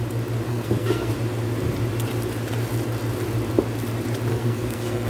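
A spoon stirring thick harees in a cooking pot: soft wet squishing with a few light clicks, over a steady low hum.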